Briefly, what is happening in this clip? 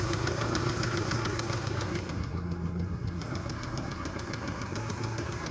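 Car engine idling steadily, heard close up in the engine bay, with an extraneous noise in its running that the owner is trying to track down.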